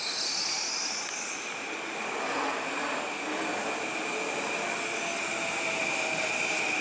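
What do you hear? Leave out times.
An LIRR M-9 electric multiple-unit train with AC propulsion pulls in and brakes to a stop. Motor tones fall in pitch as it slows, over a steady high whine that grows louder.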